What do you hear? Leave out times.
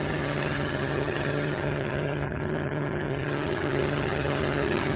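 Engine of a remote-controlled crawler house tug running steadily while it moves a mobile home, with a steady whine that drops out and comes back several times.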